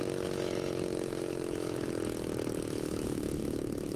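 Engine of a radio-controlled aerobatic model airplane running at high power in flight, its pitch easing slightly lower in the second half.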